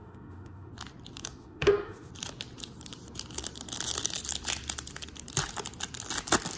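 Plastic wrapper of a Topps Bowman baseball card pack crinkling and tearing open as the card stack is pulled out, a dense run of crackling from about two and a half seconds in. A single short thump comes just before it.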